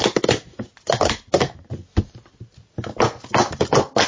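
Plastic Speed Stacks sport-stacking cups clattering as they are rapidly stacked up and brought back down in a 3-3-3 run. Quick clusters of sharp clicks and taps come in short bursts with brief pauses between them, and the clicking is busiest in the last second.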